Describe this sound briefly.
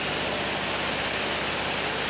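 Steady rush of flowing water in an outdoor bathing pool, with faint, brief voices of bathers now and then.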